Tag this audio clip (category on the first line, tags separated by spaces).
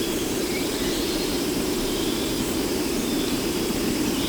Soundscapes > Nature
raspberry-pi modified-soundscape sound-installation phenological-recording field-recording weather-data nature Dendrophone natural-soundscape soundscape data-to-sound artistic-intervention alice-holt-forest